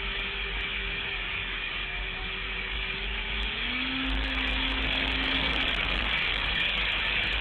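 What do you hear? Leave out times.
Snowmobile running at trail speed.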